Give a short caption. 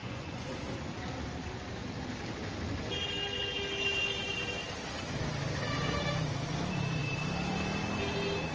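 Road traffic on a wet street: vehicle engines running under a steady hiss.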